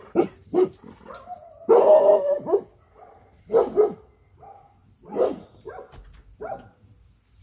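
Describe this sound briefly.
Dog barking repeatedly while chasing deer off the yard.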